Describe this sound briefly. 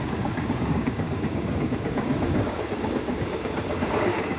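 Passenger train running along the track, heard from inside a carriage with open windows: a steady rumble of wheels on rail, with a few sharp clacks at rail joints.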